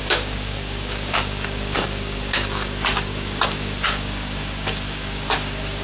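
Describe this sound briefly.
Footsteps on hard pavement.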